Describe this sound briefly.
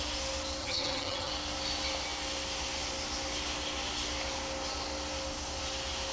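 Steady electric whir with a low rumble and a hum of several steady tones, from the autogyro's electrical system and avionics switched on with the engine not running.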